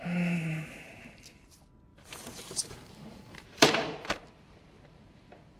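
A short low hum-like grunt from a man near the start, then paper rustling and a sharp thunk about three and a half seconds in as a sheet of paper on a folder is put down on a desk, with a lighter tap just after.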